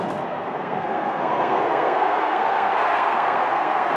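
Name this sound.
crowd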